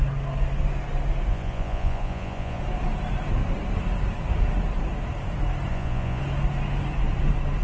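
Steady engine drone and road rumble heard from inside a vehicle cruising at highway speed.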